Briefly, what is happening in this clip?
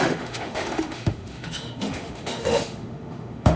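Barista handling clatter at a café counter while topping an iced frappe and fitting its plastic dome lid: scattered clicks, knocks and brief rustling.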